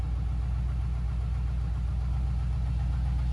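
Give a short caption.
GM LS3 6.2-litre V8 idling steadily on a cold start, with the cold-start noise that the owner cannot place between lifter tick and piston slap.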